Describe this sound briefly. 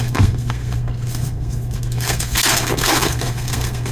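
Foil trading-card pack wrappers being torn open and crinkled by hand, one pack after another.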